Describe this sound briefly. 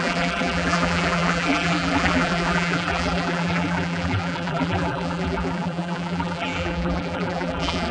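Mitsubishi Canter dump truck's diesel engine running as the truck manoeuvres.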